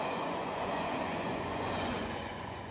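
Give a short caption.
Pair of Class 33 diesel locomotives hauling a passenger train past at speed. The engines build up as they approach and are loudest as they pass.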